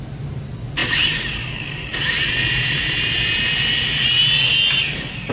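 Micro RC toy helicopter's tiny electric motors whining as its rotors spin up, the high whine starting about half a second in and stepping louder a second later. It rises a little in pitch near the end, then cuts off.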